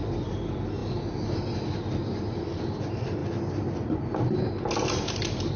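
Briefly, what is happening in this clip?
Steady low background hum.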